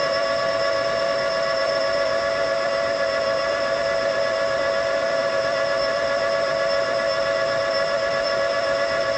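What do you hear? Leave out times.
Brushless motor spinning a Ford F-150 truck alternator through a pulley, running with a steady whine made of one strong tone and several higher overtones, while the alternator charges the battery.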